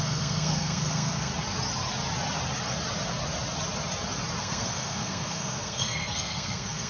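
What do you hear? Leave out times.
Steady low rumble of motor traffic, an engine running nearby.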